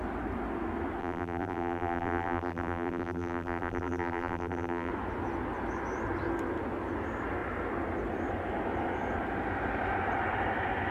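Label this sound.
airplane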